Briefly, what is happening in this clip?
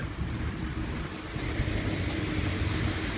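Road traffic on a wet street: a steady low rumble with tyre hiss from passing cars.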